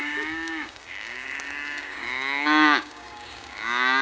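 Young Holstein dairy calf bawling in long, fairly high-pitched calls: one ends about a second in, a second swells into a louder, higher cry near three seconds, and a third begins near the end.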